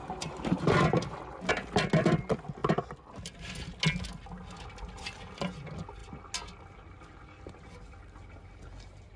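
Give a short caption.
Broth and boiled cow's-head meat poured from a cauldron into a metal basin.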